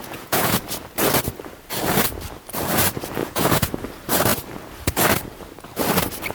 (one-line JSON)
{"title": "Hures-la-Parade, France - Snowdrifts", "date": "2015-03-01 07:00:00", "description": "Walking in enormous snowdrift, in a holowed path. Winter is far to be finished, in this rough area.", "latitude": "44.26", "longitude": "3.40", "altitude": "1047", "timezone": "Europe/Paris"}